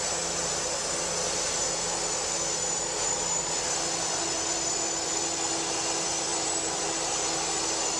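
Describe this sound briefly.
Two Norfolk Southern SD40-E diesel-electric locomotives, with EMD 16-cylinder two-stroke engines, working as they approach and pass at the head of a loaded coal train. It is a steady engine drone with a high-pitched whine over it.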